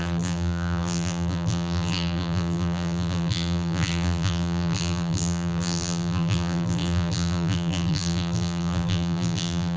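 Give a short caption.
Close-miked eating sounds: wet chewing and smacking with scattered short crackles of cooked lobster shell and meat being pulled apart by hand, over a steady low hum.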